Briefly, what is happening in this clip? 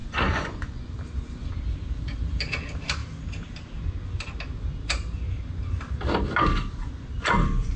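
Irregular metallic clicks and clinks of heavy-truck disc brake pads, caliper and retainer plate being handled and seated against each other, a few louder knocks among them, over a low steady rumble.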